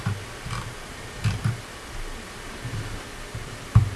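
A few faint computer mouse clicks, the loudest about four seconds in, among soft low thumps.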